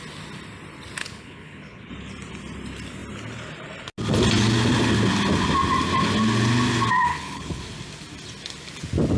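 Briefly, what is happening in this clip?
A car driving past close by.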